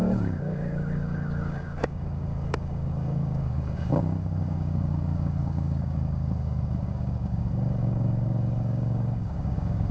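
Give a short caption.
Yamaha FZ-07's parallel-twin engine pulling away.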